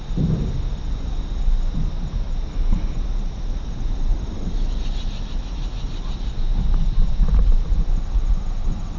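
Low rumble of wind and handling on the microphone, with a few soft footsteps on a dirt floor littered with boards. A steady, high-pitched pulsing hiss runs underneath.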